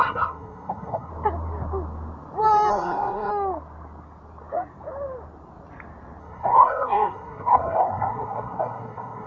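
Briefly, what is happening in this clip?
Young girls' high-pitched wordless vocalizing: squeals and drawn-out cries.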